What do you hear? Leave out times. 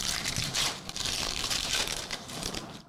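Foil wrapper of a Panini Revolution basketball card pack being torn open and crinkled in the hands.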